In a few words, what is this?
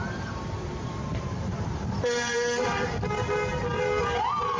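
car horn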